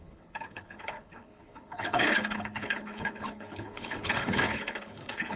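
Rottne F13-C forwarder crane handling a grapple-load of logs: wooden logs knocking and clattering against each other and the grapple, loudest from about two seconds in. A steady hum from the crane's hydraulics runs under the clatter for a couple of seconds.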